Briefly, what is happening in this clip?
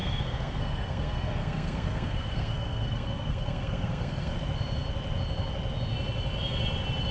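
Yamaha R15 motorcycle under way. Steady wind and road rumble on the rider's camera mic covers the engine, with a thin, steady high whine throughout.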